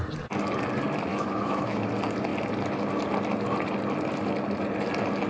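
A spatula stirs briefly in a fry pan, then a thick tomato and pepper sauce simmers, bubbling and popping steadily as it reduces. A steady low hum runs underneath.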